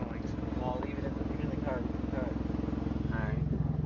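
1992 Toyota Corolla engine running steadily, heard with voices over it; its note changes a little over three seconds in.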